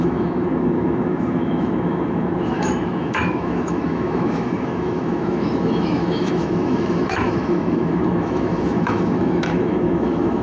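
A metal utensil clinks sharply against a glass mixing bowl three times, over a steady low hum.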